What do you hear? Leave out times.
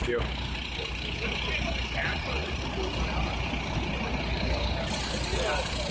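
Steady low rumble of idling vehicle engines.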